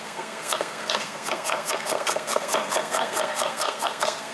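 Kitchen knife chopping a red onion on a wooden board: a few separate cuts, then from about a second and a half in a fast, even run of knife strokes knocking on the board, about six a second.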